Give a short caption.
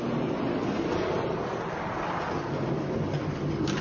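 Toy die-cast monster trucks rolling fast down a plastic drag-race track, a steady rumble of wheels on plastic.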